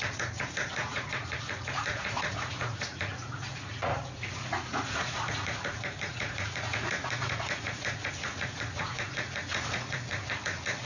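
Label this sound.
knife chopping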